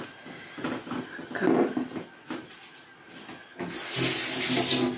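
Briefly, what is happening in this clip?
Paper towel rubbing and rustling over a table top with small knocks.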